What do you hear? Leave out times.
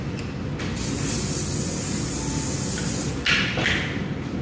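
Spray onto a customer's hair.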